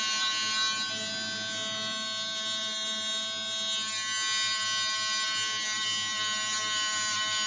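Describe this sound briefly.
Electric hair clipper running with a steady buzz while trimming the hair at the sides of the head.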